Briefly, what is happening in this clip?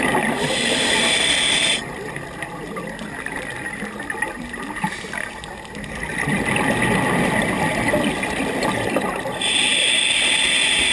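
Scuba diver breathing through a regulator underwater.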